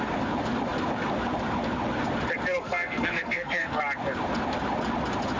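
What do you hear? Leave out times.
Police cruiser driving at high speed, heard from inside the car: steady engine and road noise with the siren sounding over it.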